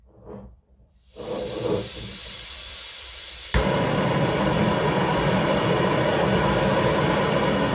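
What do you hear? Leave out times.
Gas camping stove on a screw-on canister: a few knocks and clicks as it is handled.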